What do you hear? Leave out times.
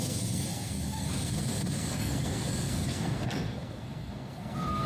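City bus engine rumbling from inside the cabin as the bus slows.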